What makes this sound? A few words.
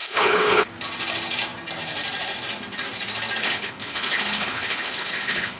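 welding and wire brush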